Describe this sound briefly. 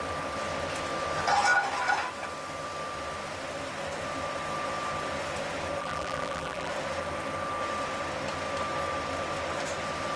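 Steady hiss of a sauté pan sizzling on a gas range under a kitchen exhaust hood.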